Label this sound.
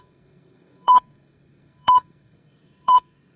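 timer beep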